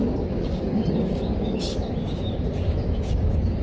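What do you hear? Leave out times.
Tennis balls being struck with rackets on a clay court, a few sharp hits.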